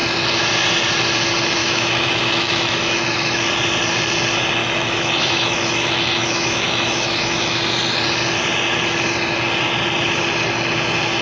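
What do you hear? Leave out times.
Jeweller's gas torch flame hissing steadily while it heats a metal ring to anneal it, with a steady low hum underneath.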